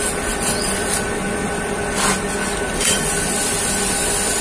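Cooking on an iron tawa over a gas stove: a steady faint hiss and hum, with one sharp metallic clink about three seconds in as a utensil strikes the tawa.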